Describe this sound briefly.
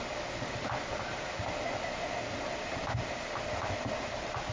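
Fine-tip Sharpie marker writing on a plastic clothes hanger: faint soft ticks of the tip touching and lifting, heard over a steady room hiss.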